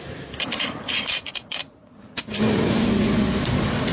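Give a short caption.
Light clicks and knocks of a copier fuser unit's plastic and metal parts being handled, over a steady low rumble.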